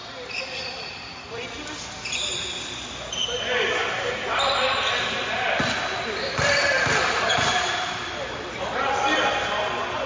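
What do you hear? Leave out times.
Basketball bouncing on a hardwood gym floor during a game, with players' and spectators' voices carrying through a large gym hall.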